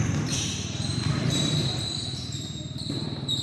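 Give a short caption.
Sounds of a basketball game on a concrete court: a basketball bouncing as it is dribbled, with repeated short knocks from the ball and players' feet over a steady low hum.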